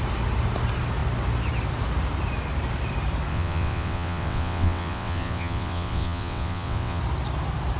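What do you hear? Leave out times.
Wind buffeting the microphone in a low, uneven rumble with occasional louder thumps.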